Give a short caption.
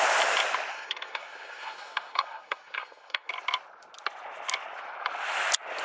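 Small waves breaking and washing up on a sandy beach.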